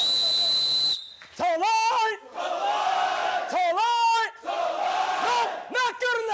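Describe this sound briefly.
Drill instructors yelling at recruits in short, harsh bursts, with several voices shouting at once at times.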